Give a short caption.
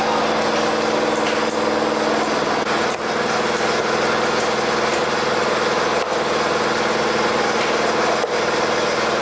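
A small engine running steadily close by.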